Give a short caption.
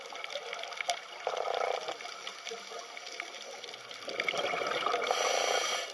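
Underwater ambience picked up by the camera.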